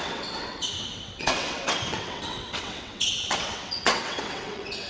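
Badminton rally: rackets striking the shuttlecock with sharp hits every half second to second, echoing in a large sports hall, with short high squeaks of court shoes on the wooden floor between hits.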